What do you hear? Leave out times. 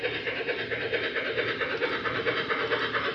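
LGB Class IVk Meyer G-scale model steam locomotive running along garden railway track, a rapid, even rhythmic beat over a hiss that grows steadily louder as it comes closer.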